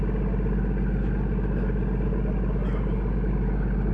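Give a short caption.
A passenger ship's engine running with a steady, loud low drone, unchanging throughout, as the ship gets under way.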